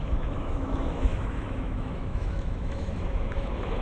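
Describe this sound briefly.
Wind buffeting the microphone in a low, gusty rumble over steady outdoor noise.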